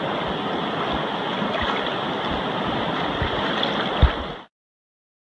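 Steady rush of river water flowing through shallows, with a few low thumps on the microphone, the strongest a little over three and a half seconds in. The sound cuts off abruptly near the end into silence.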